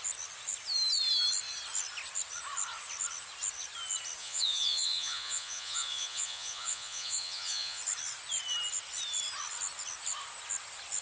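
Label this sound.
insects and birds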